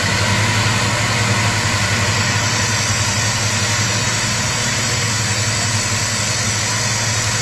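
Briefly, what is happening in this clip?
Yongmeng silage harvester with a 3.5 m header running steadily in the field: a continuous low engine drone under a broad hiss from the machine.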